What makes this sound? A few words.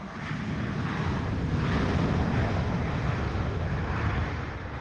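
jet aircraft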